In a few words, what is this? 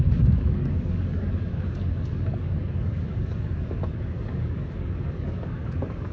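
street ambience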